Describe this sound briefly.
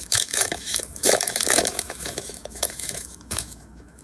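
A foil trading-card pack wrapper (2020 Upper Deck Goodwin Champions) being torn open and crinkled by hand: a series of sharp rips and crackles.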